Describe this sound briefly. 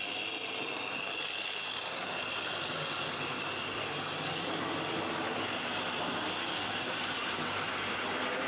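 Hornby Dublo 0-6-0 tank locomotive running on metal model railway track with coaches behind: the small electric motor whirs and the wheels rattle on the rails.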